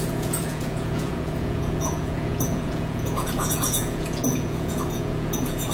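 Forks tapping and clinking lightly against bowls during a meal, a handful of scattered taps, over a faint steady low hum.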